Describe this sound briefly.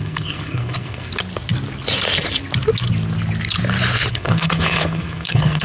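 Close-up mouth sounds of people eating roasted chicken legs: chewing and lip-smacking with many small sharp clicks and a few short crunches.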